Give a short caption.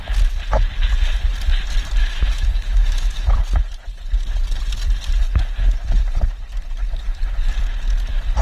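Wind buffeting a helmet-mounted camera's microphone as a downhill mountain bike runs fast over a dirt trail, with the bike rattling over bumps and several sharp knocks.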